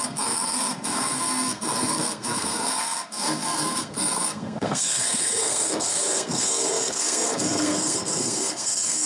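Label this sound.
woodworking tool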